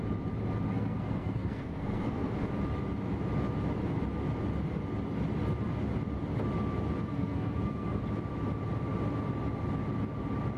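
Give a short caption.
Cabin noise of a Bombardier CRJ-900's rear-mounted GE CF34 turbofans running at high power through takeoff and initial climb: a steady rush of engine and air noise with a high whine held on one note.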